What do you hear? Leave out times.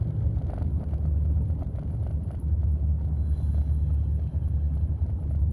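Steady low road and engine rumble heard from inside a vehicle's cab while cruising on a highway, with a few short knocks now and then.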